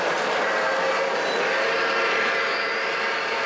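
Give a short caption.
O gauge model steam train, a New York Central locomotive hauling Pacemaker boxcars, running past on three-rail track: a steady rolling clatter of metal wheels on the rails.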